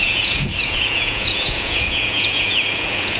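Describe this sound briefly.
Ospreys at the nest calling during a feeding: a dense, unbroken run of rapid high-pitched chirps, with a few lower falling notes now and then. A low rumble runs underneath.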